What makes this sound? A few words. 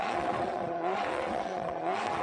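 car engine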